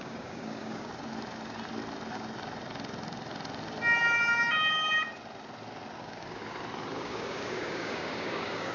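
Two-tone emergency-vehicle siren sounding one low-then-high cycle, about a second long, some three and a half seconds in, over steady outdoor background noise that grows a little louder near the end.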